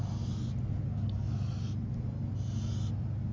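Marker pen drawing on a whiteboard: three short squeaky scratching strokes, each about half a second long and about a second apart, over a steady low hum.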